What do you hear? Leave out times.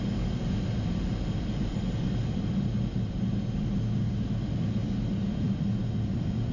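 Inside the cockpit of a Learjet 45XR rolling out and taxiing after landing: its Honeywell TFE731 turbofans and the airframe give a steady, loud low rumble, with faint steady high-pitched whine tones above it.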